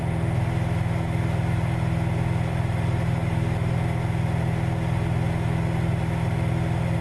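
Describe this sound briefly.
Cessna 172's piston engine and propeller running steadily in cruise flight, a constant low drone, with wind rushing over the camera mounted outside on the wing.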